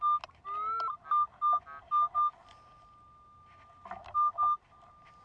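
Minelab CTX 3030 metal detector giving its target tone: a run of short, high beeps about four a second, broken by a steady held tone near the middle, as the coil sweeps a coin target that the detectorist reads as a wheat cent (ID 12-42).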